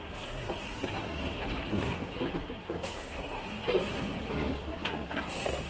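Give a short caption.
Freight train of open-top hopper cars rolling past close by, wheels clattering over the rail joints with many sharp clicks.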